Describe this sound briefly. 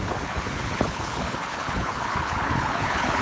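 Strong storm wind buffeting the phone's microphone in uneven gusts.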